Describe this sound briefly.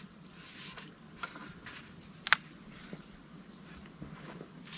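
Bamboo poles being handled.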